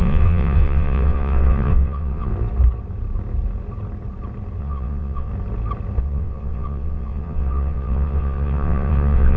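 Small electric motor of a self-propelled garden-railway wagon whining as it runs, with its wheels rumbling along the track under the on-board camera. The whine drops in pitch over the first two seconds. The running then turns quieter, with light regular clicks, and the whine comes back, rising in pitch, near the end.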